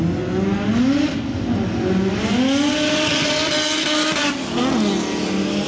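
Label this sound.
car engine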